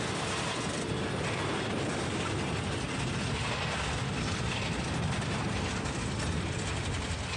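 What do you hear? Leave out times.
Jet airliner engines passing close by.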